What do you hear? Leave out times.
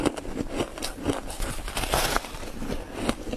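Freezer frost being bitten and chewed: continuous crisp crunching and crackling as the soft, packed frost breaks up in the mouth.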